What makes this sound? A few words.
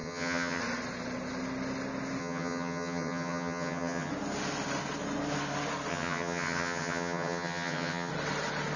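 silage harvester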